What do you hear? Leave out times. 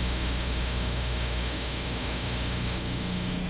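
Steady high-pitched whine with a low electrical hum under it, from the audio track of a videotape countdown leader.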